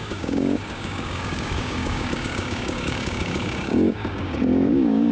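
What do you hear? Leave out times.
KTM 300 XC-W TPI two-stroke single-cylinder dirt bike engine being ridden on a trail, its revs rising and falling again and again in short bursts as the throttle is opened and rolled off.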